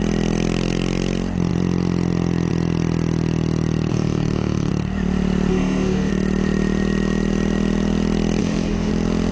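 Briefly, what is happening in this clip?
Honda Monkey 125's single-cylinder four-stroke engine running under way, loud and steady.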